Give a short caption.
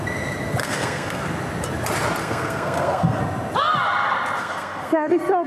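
A badminton rally: rackets hit the shuttlecock with a few sharp cracks over steady hall and crowd noise. It ends with players' shouts as the point is won.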